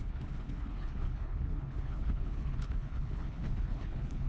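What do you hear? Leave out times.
Steady low rumble of a car's engine and tyres heard from inside the cabin while driving, with a couple of faint ticks.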